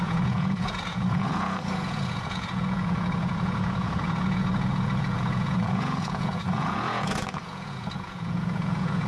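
2016 Mercedes-AMG GT S's twin-turbo V8 running through its exhaust at idle, revved briefly a few times. There is one sharp crack about seven seconds in.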